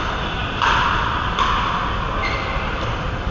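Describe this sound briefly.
Pickleball paddles striking a hard plastic pickleball in a net rally.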